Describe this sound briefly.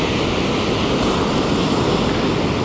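Ocean surf.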